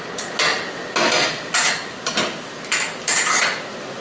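An irregular run of about ten short, sharp clicks and clacks as hands handle the plastic reel holders and film spindles of a cup sealing machine.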